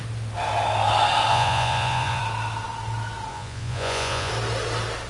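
A man breathing hard through his nose: one long breath of about three seconds with a faint whistle, then a second, shorter breath about three and a half seconds in.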